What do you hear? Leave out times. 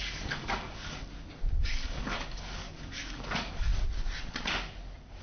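Irregular clicks, knocks and rustles of objects being handled, with a few soft low thumps.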